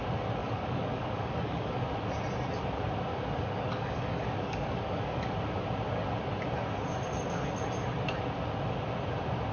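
A steady background hum with a few light clinks and scrapes of a metal serving spoon against a glass casserole dish and a ceramic plate as food is dished up.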